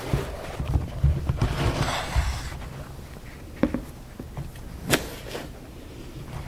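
Soft rustling twice, about a second each, then a few light clicks, over a low room rumble.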